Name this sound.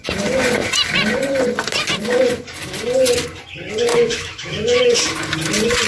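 dove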